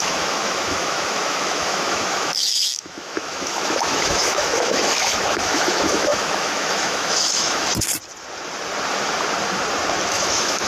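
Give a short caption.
Shallow rocky stream running over stones: a steady rush of water with a few small clicks and rustles.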